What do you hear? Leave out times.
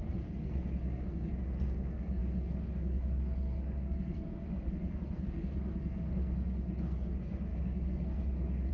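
Passenger train running at speed, heard from inside the carriage: a steady low rumble of wheels on the track.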